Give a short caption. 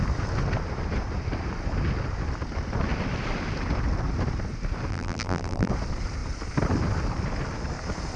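Wind rushing hard over the microphone of a mountain bike descending a dirt and gravel trail at speed, with a constant clatter of tyres and bike parts over bumps and stones.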